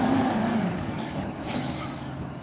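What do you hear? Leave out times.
Rear-loader garbage truck's engine running.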